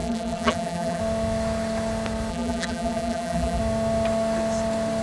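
A steady low hum with a few faint, scattered ticks.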